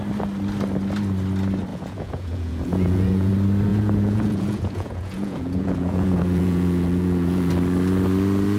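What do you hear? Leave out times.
A motor vehicle's engine running.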